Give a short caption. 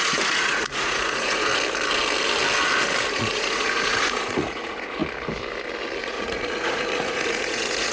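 Electric drain-cleaning machine running steadily, its motor and spinning cable giving a constant mechanical whir with rattling, used to clear a kitchen drain line clogged with grease. A few sharp knocks.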